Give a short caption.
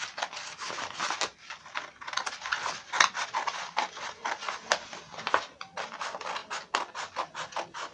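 Scissors cutting through brown paper pattern pieces: rapid snipping with the paper rustling, broken by a few short pauses.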